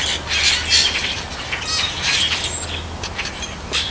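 A large flock of blackbirds calling together: many short, overlapping squawks and chirps.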